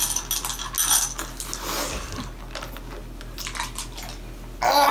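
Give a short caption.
Small clicks and crinkles of Warheads sour hard candies and their wrappers being handled and put into the mouth.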